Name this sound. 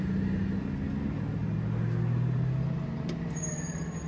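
traffic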